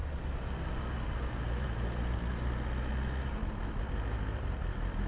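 BMW S1000RR's inline-four engine running at low road speed under steady wind and road noise; the low engine note changes about three and a half seconds in as the bike slows.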